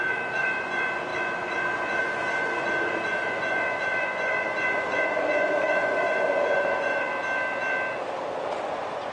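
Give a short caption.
Railroad grade-crossing warning bell ringing continuously with a fast, even pulse while the crossing gates come down.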